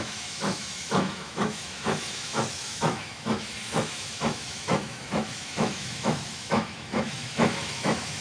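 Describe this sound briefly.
Double-headed narrow-gauge steam train led by an AC16 locomotive working hard.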